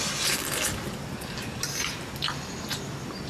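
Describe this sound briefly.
People eating buff noodles.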